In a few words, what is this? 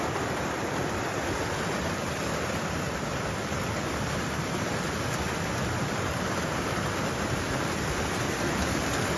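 rain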